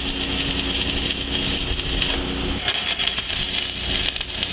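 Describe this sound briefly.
Electric arc welding making tack welds on a steel seal housing: two runs of crackling arc.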